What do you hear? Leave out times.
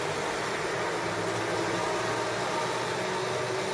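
Steady hum of an engine running at idle under a wash of street noise.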